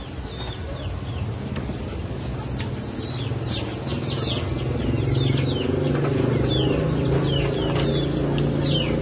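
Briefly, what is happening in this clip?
Chickens calling.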